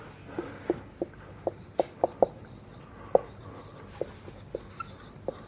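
Dry-erase marker writing on a whiteboard: faint, irregular taps and short squeaks as the strokes are drawn.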